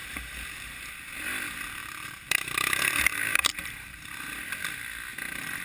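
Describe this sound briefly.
Dirt bike engine being ridden, revving up and down again and again as the throttle opens and closes, with rumble from the ride.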